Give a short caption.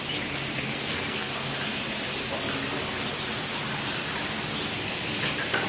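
Steady rush of water running and splashing over rocks.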